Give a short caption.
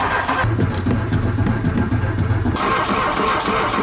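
Old Audi 80's engine being cranked over by the starter again and again while the accelerator pedal is pumped.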